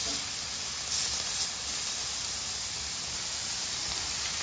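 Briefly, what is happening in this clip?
Shrimp and a steak sizzling steadily on a very hot Weber flat-top griddle set on high, searing for a crust. A few light clicks of a metal spoon and tongs come against the griddle as the pieces are laid down and turned.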